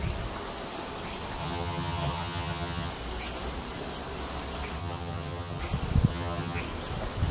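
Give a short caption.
Outdoor ambience with irregular low rumbling of wind buffeting the microphone, over a faint steady hiss.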